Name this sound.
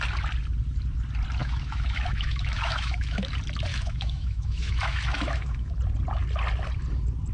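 water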